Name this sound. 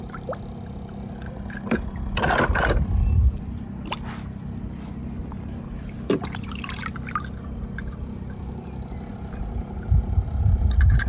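water splash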